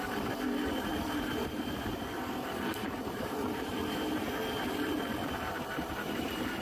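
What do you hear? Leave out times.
Aprilia SR GT scooter's single-cylinder engine running steadily while riding, its pitch rising and falling a little with the throttle, over a haze of wind and road noise.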